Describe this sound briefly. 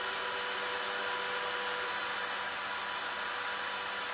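Makita RT0700 compact router spinning a 5 mm two-flute end mill at about 30,000 rpm, milling 2 mm deep into an aluminium bar. It gives a loud, steady high whine with cutting noise over it.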